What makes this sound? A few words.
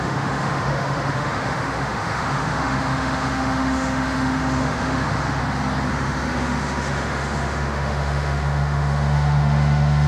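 vehicle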